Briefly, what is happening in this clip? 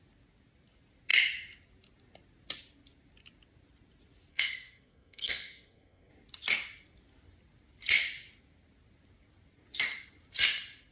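Milwaukee Fastback folding utility knife being flipped open and shut over and over.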